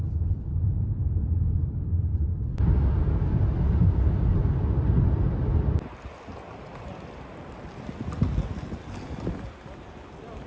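Steady low rumble of road and wind noise inside a car cabin at motorway speed, turning louder and hissier about three seconds in. About six seconds in it cuts to quieter outdoor ambience with a few faint scattered sounds.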